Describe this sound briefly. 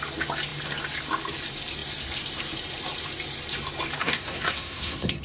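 Bathroom sink tap running while water is splashed onto the face by hand.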